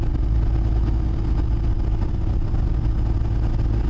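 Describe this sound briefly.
4BT Cummins four-cylinder turbo diesel in a 1971 Dodge pickup running under way, heard loud from inside the uninsulated cab.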